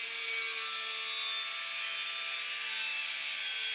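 Grinder's cut-off disc slicing through a 2 mm fibreglass (GFK) plate: a steady, high-pitched grinding with a faint whine under it.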